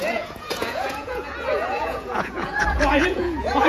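Several young men's voices calling and chattering over one another, with a few brief sharp knocks.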